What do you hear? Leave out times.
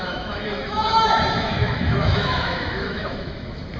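Indistinct voices of players and spectators echoing in a school gymnasium, with occasional thuds of a volleyball on the hardwood floor.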